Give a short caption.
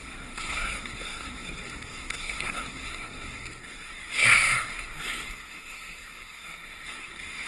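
Kayak paddle strokes splashing in choppy sea water, with wind on the helmet camera's microphone.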